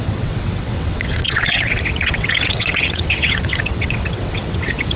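Water poured from a glass pitcher into a small glass tumbler holding glass marbles: a soft splashing trickle that starts about a second in, is loudest at first and thins out near the end.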